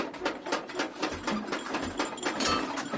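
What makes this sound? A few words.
tractor engine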